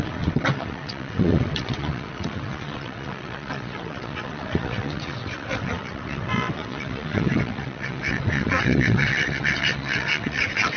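Ducks quacking repeatedly.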